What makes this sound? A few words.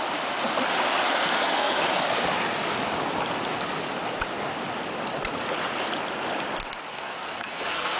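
ocean waves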